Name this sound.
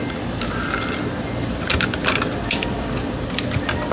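printer parts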